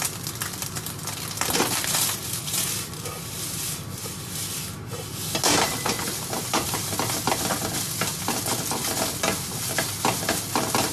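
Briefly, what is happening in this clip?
Fried rice with roast pork and egg sizzling in a frying pan on a gas burner while a spatula stirs and scrapes it, clicking against the pan. Several louder knocks stand out among the stirring clicks.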